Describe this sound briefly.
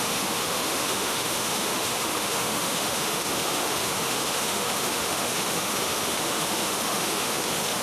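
Steady rain falling, an even hiss with the patter of individual drops.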